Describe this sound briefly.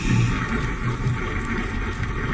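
Steady underwater noise on a dive camera's microphone: a low rumble with a hiss over it and a few faint clicks.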